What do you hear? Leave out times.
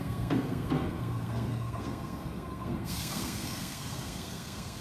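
Keio electric commuter train arriving alongside the platform, its wheels clacking over rail joints with a thin wheel squeal.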